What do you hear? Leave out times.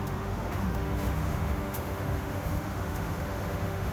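Road traffic going past: a steady rush of cars.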